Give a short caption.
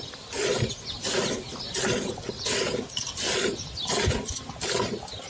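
Hand-milking a cow.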